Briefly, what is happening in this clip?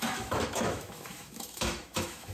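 Kitchen handling noises.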